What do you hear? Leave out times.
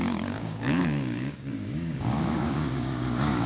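Enduro dirt bike engines revving hard as the bikes climb a muddy hill, the pitch rising and falling constantly with the throttle. Several bikes are heard in turn, with sudden breaks where one passage gives way to the next.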